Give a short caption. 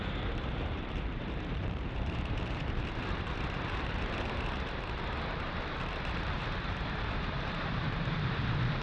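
Falcon 9 rocket's nine Merlin 1D first-stage engines firing during ascent: a steady rushing noise. It grows louder.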